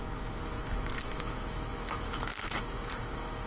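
Trading card being handled and slipped into a soft plastic card sleeve: a few short, faint rustles and crinkles, the sharpest a little past the middle.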